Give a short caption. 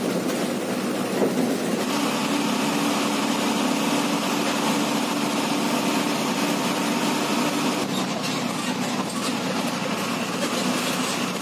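State-transport bus's diesel engine running and tyre noise, heard from inside the bus while it drives along the road. The engine's hum changes pitch a few times.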